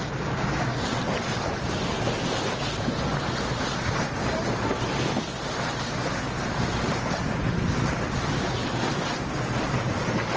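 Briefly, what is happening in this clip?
Steady wind noise on the microphone over the rush and splash of sea water alongside a moving boat.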